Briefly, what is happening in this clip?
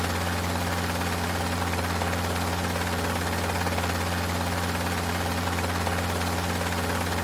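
Helicopter running steadily: a constant deep drone with steady hum tones above it and a rushing noise, unchanging in level throughout.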